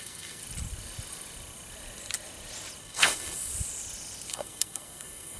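A spinning rod swished through a cast a little past halfway, followed by about a second of line hissing off the open-face reel's spool. A few small clicks come before and after.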